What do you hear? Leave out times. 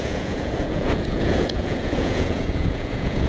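A motorcycle engine running steadily while riding a rough stony track, with heavy wind noise on the microphone.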